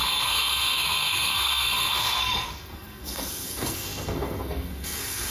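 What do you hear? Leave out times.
Haas VF-2SS side-mount tool changer swapping tools: a sharp clack.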